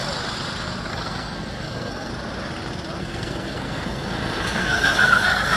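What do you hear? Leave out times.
Go-kart engines running at low speed.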